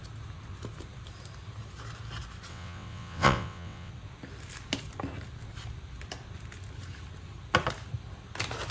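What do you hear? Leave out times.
Sticker sheets in clear plastic sleeves and paper packets being handled and set down on a desk: crinkling and rustling with a few sharp taps.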